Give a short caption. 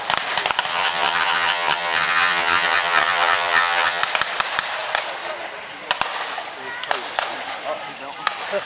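Blank gunfire from a battle reenactment: scattered single shots.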